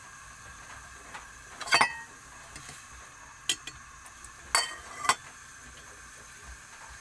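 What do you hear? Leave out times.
Metal ladle stirring in a metal pot of simmering fish soup, clinking against the pot in a few sharp, ringing knocks.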